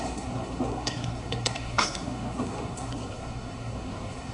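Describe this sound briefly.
Metal pump parts being handled and set down: scattered light clicks and clinks of steel and bronze.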